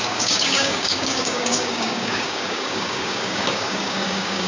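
Kitchen tap running, its water splashing over a hand and into a sink, loudest and most splashy for about the first two seconds, then a quieter steady hiss.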